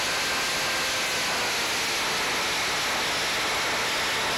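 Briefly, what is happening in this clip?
Electric motor and propeller of an FPV flying wing (Cobra 2814 2100 kV brushless motor turning an APC 6x5.5 prop) whining under heavy wind rush on the onboard microphone.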